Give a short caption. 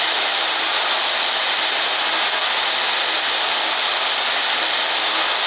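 CNC machining centre milling 4140 steel with a half-inch solid-carbide variable-pitch end mill: a steady hiss of cutting and machine noise.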